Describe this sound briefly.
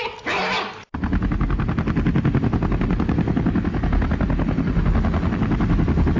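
Two long, wavering cat-like yowls.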